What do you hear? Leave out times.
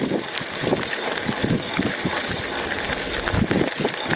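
Wind buffeting the microphone in irregular gusts as a mountain bike rides along a gravel dirt track, with a steady hiss of tyres and rattle from the bike on the rough surface.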